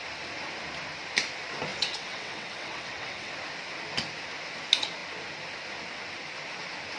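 About five short, sharp clicks and taps from tools working on a TV circuit board while a chip is being desoldered, over a steady faint hiss.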